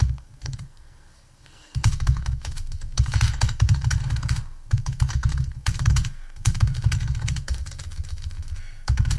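Typing on a computer keyboard: fast runs of key clicks with short pauses between words, starting about one and a half seconds in.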